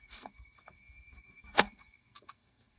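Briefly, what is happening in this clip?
Plastic radiator fan shroud knocking and scraping against the radiator and engine bay as it is worked into place by hand.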